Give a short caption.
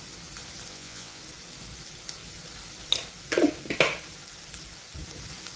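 Chopped onions sizzling in hot ghee in a pot, with a steel spoon scraping and knocking against the pot as they are stirred.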